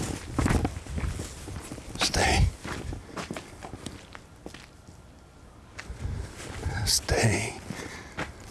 Skoczów, Poland - meet my walk 04
special recording by Wojciech Kucharczyk for the project with Carsten Stabenow for Art Meetings Festival, Kiev, 2015.
part 04/04.
zoom H2.
(this is where I live, this is where I walk)
(texts by me)